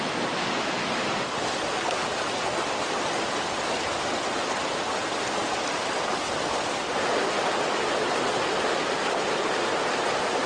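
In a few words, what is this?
river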